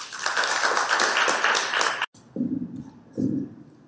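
Audience applauding, a dense patter of many hands that cuts off abruptly a little over two seconds in; a few low voices follow.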